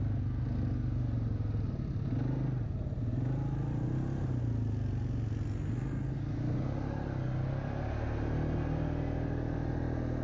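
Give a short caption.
ATV engine running on the move.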